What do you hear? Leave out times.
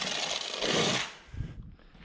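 Soil being shovelled by hand.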